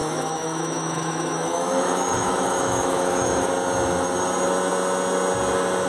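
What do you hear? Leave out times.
Electric motor and propeller of an RC balsa Piper Cub model running on the ground.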